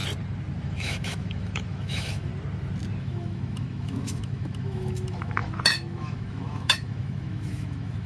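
Hand julienne peeler scraping strips off a raw carrot, a few short strokes about a second apart, then two sharp clinks a second apart past the middle, over a steady low hum.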